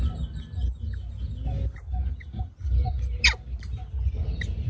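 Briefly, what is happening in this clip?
Baby macaque giving short, high, whimpering cries, some wavering and some rising and falling, with sharp clicks and taps in between.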